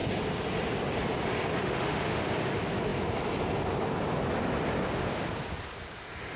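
Small sea waves breaking and washing up a beach: a steady rush of surf that eases off about five and a half seconds in, then swells again as the next wave breaks.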